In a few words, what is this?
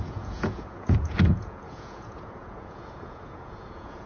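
kayak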